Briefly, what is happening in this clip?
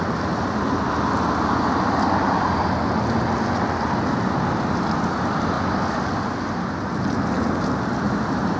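A passing motor passenger boat.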